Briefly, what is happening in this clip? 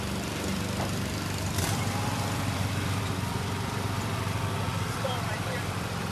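Husqvarna riding lawn mower's engine running steadily at an even pitch while it is driven, its cutting blades not yet engaged.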